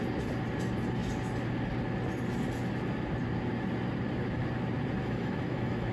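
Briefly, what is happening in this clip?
A steady mechanical drone: an even rushing noise over a low hum.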